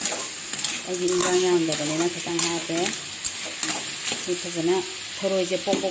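Metal spatula stirring and scraping snails in their shells and chopped vegetables around an aluminium wok, with sizzling and frequent clicks of metal and shell. A low, wavering pitched sound comes and goes, in the middle and again near the end.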